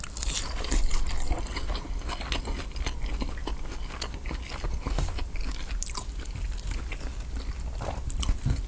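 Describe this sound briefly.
Close-miked chewing and biting of a fried lemon pepper chicken wing, with many small crunches and mouth clicks.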